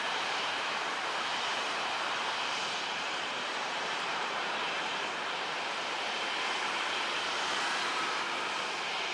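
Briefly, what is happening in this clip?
Boeing 737-800's CFM56 jet engines running as the airliner rolls along the runway: a steady rushing jet noise.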